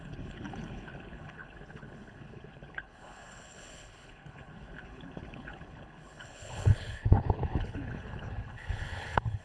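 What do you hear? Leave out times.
Scuba diver's breathing through a regulator, heard underwater.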